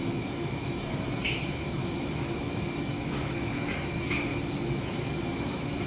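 Steady hiss and hum of room ventilation, with a few brief, faint rustles of protective gowns and bedsheets being handled.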